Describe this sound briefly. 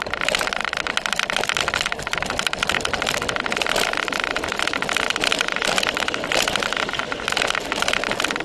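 Constant rattling, knocking and rushing from a seatpost-mounted camera on a cyclocross bike ridden hard over bumpy grass and dirt, with a faint steady whine underneath.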